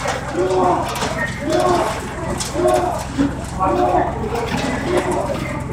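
Voices chanting one short word over and over in a steady rhythm, about once a second.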